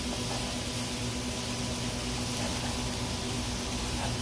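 Ground beef sizzling on a hot flat-top griddle, a steady hiss, with a few soft knife chops on a wooden cutting board.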